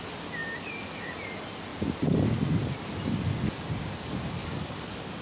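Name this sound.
outdoor ambience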